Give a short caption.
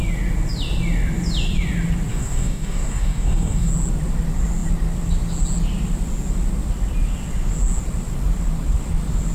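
Outdoor ambience with a steady high insect trill over a low rumble.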